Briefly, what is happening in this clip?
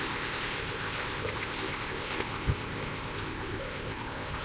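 Steady rushing noise like running water.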